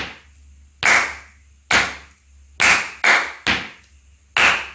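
Hand claps playing a slow rhythm in four: two quick claps, a softer hit, then two evenly spaced claps about a second apart, the pattern repeating.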